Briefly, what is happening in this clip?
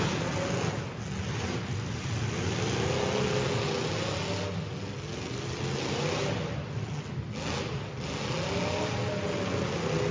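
Several full-size demolition derby cars' engines revving hard together, their pitch swinging up and down again and again, with occasional crashes of car bodies hitting each other. The sound echoes inside an enclosed arena.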